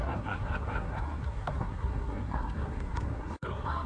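Indistinct voices of players talking on an outdoor tennis court, with a few sharp knocks of tennis balls being hit or bounced, over a steady low rumble. The sound cuts out for an instant near the end.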